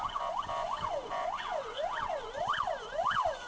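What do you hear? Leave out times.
Emergency vehicle siren yelping.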